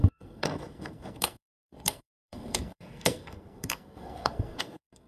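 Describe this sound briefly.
Metal camera cage parts being handled and fitted together.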